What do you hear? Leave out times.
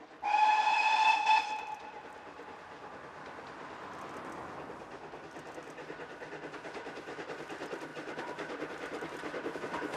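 GWR 14xx 0-4-2 tank locomotive No. 1450 working a train toward the listener, its rapid steam exhaust beats growing steadily louder as it nears.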